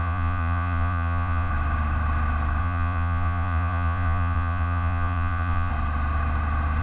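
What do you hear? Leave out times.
Super Petrel amphibian's engine and propeller drone steadily in flight, a low hum with a stack of steady tones.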